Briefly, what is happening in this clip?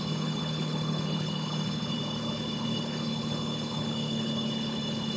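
Light airplane's engine and propeller droning steadily on a landing approach, with a continuous high-pitched tone over it throughout, which the uploader ties to a stall warning problem.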